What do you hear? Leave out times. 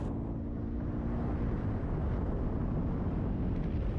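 KTM 350 XC-F dirt bike's single-cylinder four-stroke engine running under way, its pitch climbing in long pulls and dropping back as the throttle is worked. Heavy wind rush on the microphone throughout.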